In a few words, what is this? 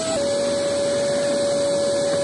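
vacuum cleaner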